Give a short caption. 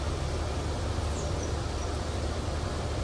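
A steady low hum.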